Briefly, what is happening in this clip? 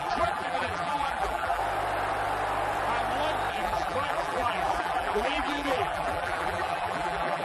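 Large football stadium crowd cheering and shouting after a goal, a dense steady roar of many voices with no single voice standing out.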